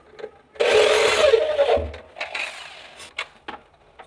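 Hand screwdriver driving a screw through a cabinet hinge's mounting plate into the board: a loud grinding creak about half a second in that lasts about a second, a shorter, fainter one after it, and small clicks of the screwdriver.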